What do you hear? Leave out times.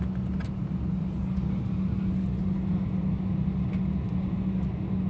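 Steady low cabin drone inside an Airbus A319 on the ground.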